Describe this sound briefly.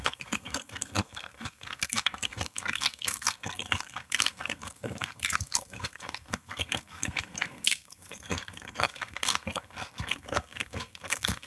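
Close-miked wet chewing and crunching of raw silver pomfret (butterfish) sashimi, sliced after being frozen. The sound is a steady run of rapid crackles and squishes.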